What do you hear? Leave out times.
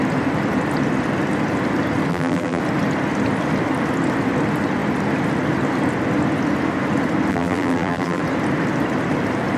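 Steady rush of flowing water over a low machine hum in a car-body rinse line, with water running across the floor and from spray nozzles.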